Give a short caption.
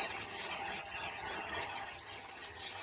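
Sandpaper hissing against a small wooden spindle piece spinning on a wood lathe.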